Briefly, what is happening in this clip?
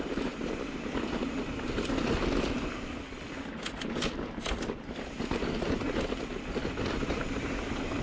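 Mountain bike riding downhill on dirt singletrack: wind rushing over the camera microphone and knobby tyres rolling over dirt, with frequent short rattles and clicks from the bike over bumps.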